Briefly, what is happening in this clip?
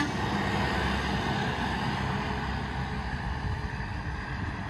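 Heavy diesel semi trucks passing on a highway, engine rumble with road and tyre noise.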